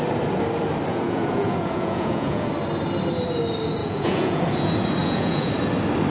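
London Underground train slowing, its motor whine falling steadily in pitch over rumbling wheel noise, with thin high-pitched wheel or brake squeals joining about halfway through.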